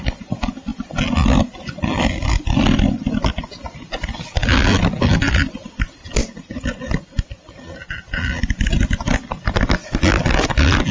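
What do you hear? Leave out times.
Irregular scraping and rustling as a leather-covered seat cushion is handled and a screw is worked into its plastic power-seat switch trim.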